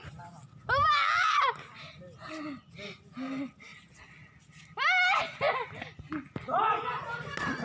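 Children shouting and squealing, with a loud high-pitched shout about half a second in and another about four and a half seconds in.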